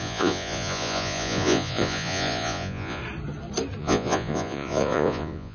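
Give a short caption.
Irregular scraping and rattling of hand-plastering wet mortar beneath a wheeled wooden profile form, with scattered clicks and two sharp knocks.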